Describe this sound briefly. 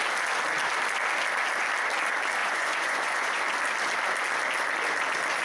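Audience applauding steadily, a dense and even clapping.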